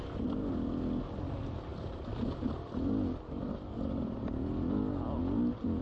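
Enduro dirt bike engine heard from on board, revving up and down with the throttle, its pitch rising and falling in quick repeated surges.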